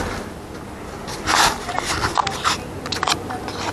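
Close handling noise of a camera being picked up and positioned by hand: a soft rustle about one and a half seconds in, then scattered short clicks and taps of fingers against the camera body.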